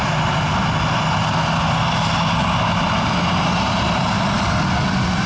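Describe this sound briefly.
Boeing 737-800's two CFM56-7B turbofan engines running at taxi power as the jet rolls past: a steady jet whine over a deep hum.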